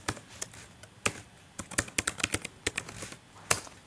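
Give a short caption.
Typing on a computer keyboard.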